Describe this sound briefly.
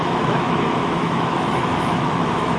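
Steady cabin ambience inside a Tokyo Metro Ginza Line subway car.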